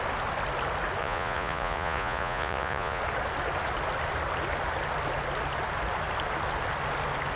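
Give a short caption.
Shallow river water flowing and rippling over rocks in a steady, even rush, with a low rumble underneath.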